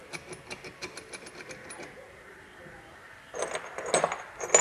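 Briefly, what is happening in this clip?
Steel gearbox parts of a Bajaj Discover 125 engine clicking and clinking.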